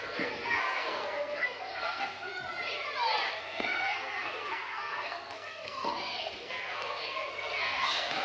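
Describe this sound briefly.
Many children's voices overlapping, calling and chattering, echoing in a large sports hall, with a few short knocks among them.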